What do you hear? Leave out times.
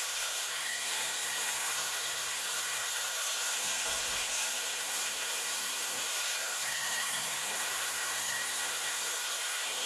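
The router spindle of a home-built CNC machine runs with a steady high whine while its bit carves a wooden door architrave block. The stepper motors hum in shifting tones underneath as the cutter moves.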